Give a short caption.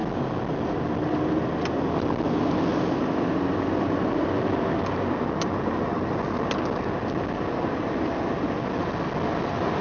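Vauxhall Vectra driving along at steady speed, heard from inside the cabin: continuous engine and tyre noise, with a few faint light clicks.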